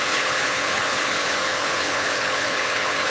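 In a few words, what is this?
machine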